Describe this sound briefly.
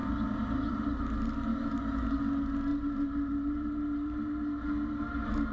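A BMW race car's engine heard from inside the cabin, pulling hard at high revs with a steady, slightly rising note.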